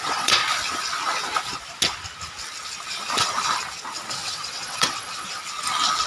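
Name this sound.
hoe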